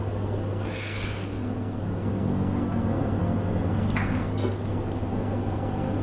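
A powerlifter straining under a near-maximal bench press: a sharp hissing breath about half a second in, then low strained grunting, with a sharp click about halfway through, over a steady low hum.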